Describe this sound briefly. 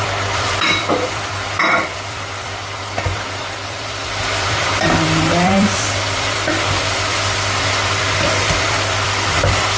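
Stir-fry of pork, vegetables and fusilli pasta sizzling in a frying pan while a wooden spatula stirs it.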